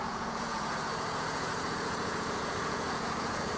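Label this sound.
lawn tractor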